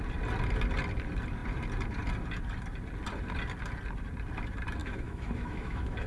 Easton Woods meet Covehithe Beach, Suffolk, UK - fallen tree
tree, slipped off the edge of the cliff above, horizontal on the sand, stripped of its bark by the relentless erosion of the sea, bound by metal chainlink fencing wrenched from its posts on the way down, decorated with dried seaweed, plastic shreds, detritus washed and caught in its tangled roots.
Stereo pair Jez Riley French contact microphones + SoundDevicesMixPre3
9 May 2022, ~18:00